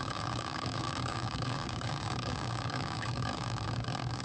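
Hand-spun caster wheel coasting on its axle: a steady whirring rumble that slowly fades as the wheel winds down.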